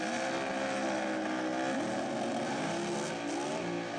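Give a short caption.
Drag racing car engines at full throttle, climbing in pitch through each gear and dropping back at every shift.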